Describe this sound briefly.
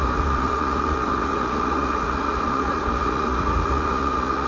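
Steady background noise from an outdoor nest-camera microphone.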